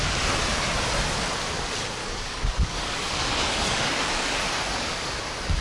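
Sea surf washing onto a sandy beach, with wind gusting on the microphone and a couple of short low bumps about two and a half seconds in.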